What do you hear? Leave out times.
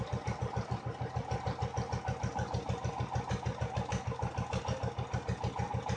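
Small engine of a well-boring rig's water pump running steadily with a rapid, even chugging beat, circulating water down the bore.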